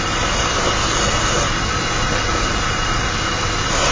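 Steady, even hiss: the recording's background noise, with no distinct strokes or clicks.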